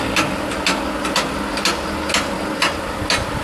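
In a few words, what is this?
level crossing bell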